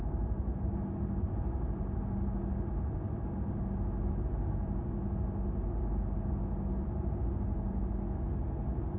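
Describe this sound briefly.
Car cruising on the interstate: steady engine and tyre hum.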